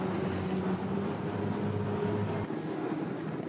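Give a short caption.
Wind buffeting the microphone over choppy water, with water rushing and splashing around a boat under way.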